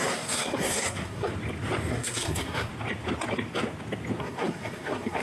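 Close-up eating sounds: chewing and slurping of noodles with many small wet mouth clicks, and a few louder slurps about a second in and just past two seconds.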